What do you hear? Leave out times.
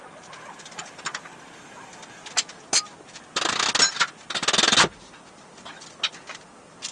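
Steel chassis parts and tools being handled: scattered knocks, clanks and clicks.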